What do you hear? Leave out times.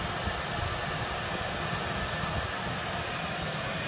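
Steady, unbroken hiss of water escaping from a broken tank water heater, running at the same level throughout.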